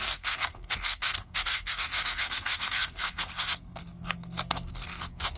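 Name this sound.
sandpaper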